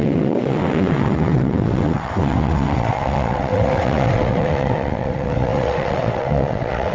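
Airliner engine noise: a loud, steady noise with a high, steady whine that comes in about three seconds in.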